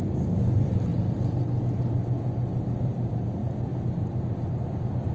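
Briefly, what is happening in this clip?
Scania R500 truck cruising on a motorway, heard from inside the cab: a steady low engine drone mixed with tyre and road noise.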